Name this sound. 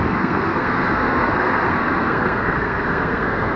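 ocean waves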